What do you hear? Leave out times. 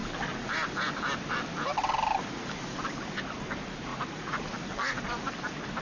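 Waterfowl calling.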